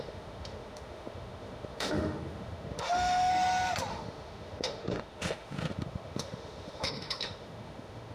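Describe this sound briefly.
Festo MPS pneumatic stations working: cylinders and solenoid valves clicking and knocking against their end stops at irregular intervals.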